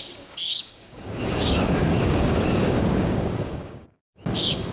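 A wave washing in, a rushing swell that builds about a second in, holds, then fades away and cuts off, with short high chirps before and after it.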